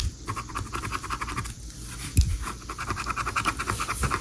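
A metal-edged scratcher tool scraping the coating off a scratch-off lottery ticket in rapid back-and-forth strokes. There is a single dull thump about halfway through.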